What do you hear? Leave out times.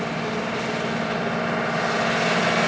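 John Deere R4045 self-propelled sprayer's diesel engine running as the machine drives past.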